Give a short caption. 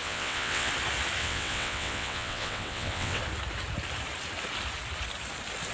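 Sea waves washing against the shore rocks as a steady hiss, with wind gusts buffeting the microphone.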